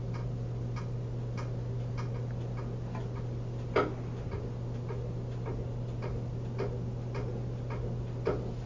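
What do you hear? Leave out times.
Out-of-balance ceiling fan with all three blades on one side, driven by a 90-watt motor and swinging in wide circles: a steady hum.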